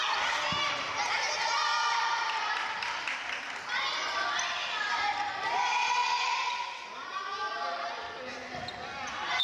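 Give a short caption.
Children's voices shouting and calling continuously in a reverberant gymnasium during a dodgeball game, with a rubber ball thudding on the wooden floor.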